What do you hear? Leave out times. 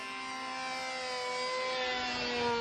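Engines of radio-controlled model airplanes whining on low passes, their pitch dropping as each flies by.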